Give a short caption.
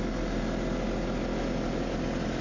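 Tecnoma Laser self-propelled sprayer's engine running steadily while its hydraulic suspension raises the machine to a higher ground clearance.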